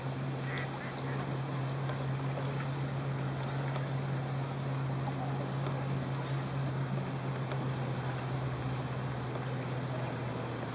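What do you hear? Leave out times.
A steady low drone on an even wash of water noise while a kayak moves across a lake.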